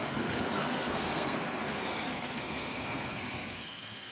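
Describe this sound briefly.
ČD class 854 diesel-hydraulic railcar with steady, high-pitched wheel squeal as it rounds a curve.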